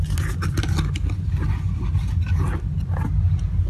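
Handling noise from a leather handbag being moved about: soft rustles, scrapes and small clicks scattered throughout, over a faint steady low hum.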